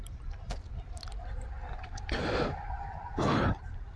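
A person chewing cheese curds, with small mouth clicks, a soft breathy exhale in the middle, then a loud sigh about three and a half seconds in.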